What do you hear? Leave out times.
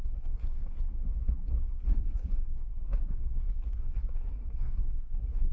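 Inside a car driving slowly over a rough dirt track: a heavy, steady low rumble from the engine and road, with frequent short knocks and rattles as the car bumps along.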